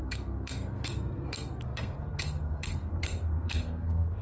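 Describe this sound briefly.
Flint and steel.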